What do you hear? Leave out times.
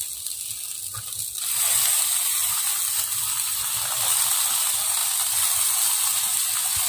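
Marinated meat sizzling on an electric grill.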